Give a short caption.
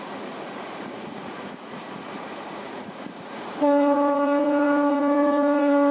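Steady running noise of a passenger train at speed.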